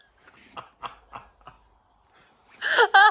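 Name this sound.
laughter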